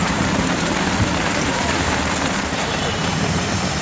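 Heavy monsoon rain pouring onto a flooded road and parked vehicles, a dense steady hiss, with a low steady hum underneath.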